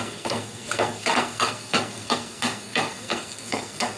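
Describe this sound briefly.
White plastic spatula scraping and tapping in a black frying pan, stirring scrambled eggs with diced bell peppers and onion.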